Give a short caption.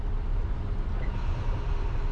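MaxxForce DT inline-six diesel of an IC CE school bus running under way, heard from the driver's seat inside the cab. Its note rises and falls several times with road noise underneath.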